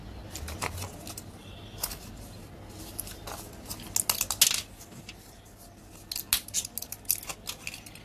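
A foil-and-plastic candy blister pack is handled and its pockets pressed, giving crinkling crackles and sharp clicks in a few clusters. The loudest cluster comes about three and a half to four and a half seconds in.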